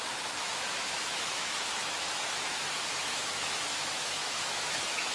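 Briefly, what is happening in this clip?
Steady rain hiss from a thunderstorm downpour, growing slowly louder.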